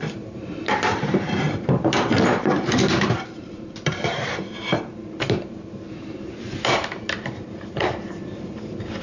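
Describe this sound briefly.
Handling clatter of a wooden board being set in place and a Kreg locking clamp being worked and closed down on it.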